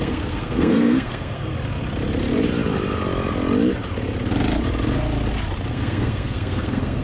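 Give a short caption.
Dirt bike engine running under load on a trail ride, the throttle worked in short bursts so the revs rise and fall.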